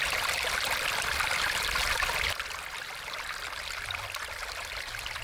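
A small mountain stream trickling and babbling through grass. About halfway through it becomes quieter and stays steady.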